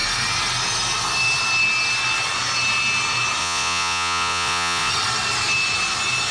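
Vertical panel saw running and ripping a sheet of OSB: a steady motor and blade whine with cutting noise, and a thin high tone that comes and goes.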